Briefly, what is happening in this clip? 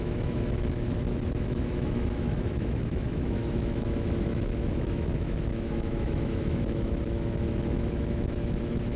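Yamaha MT-09's three-cylinder engine running steadily at cruising speed, with wind and road noise rushing over the microphone.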